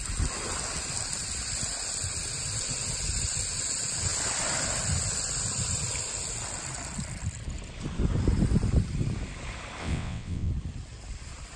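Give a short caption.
Homemade rainstick of PVC pipe with about 300 toothpicks spiralled inside and plastic resin pellets clattering slowly down through them.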